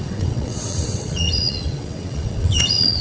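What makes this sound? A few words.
bird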